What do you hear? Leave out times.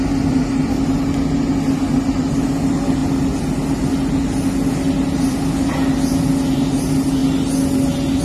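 Komatsu PC200-8 excavator's diesel engine running at a steady, even speed with a constant low hum.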